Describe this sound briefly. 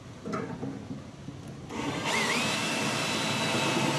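Cordless drill with a step drill bit boring a hole through a microwave oven's sheet metal.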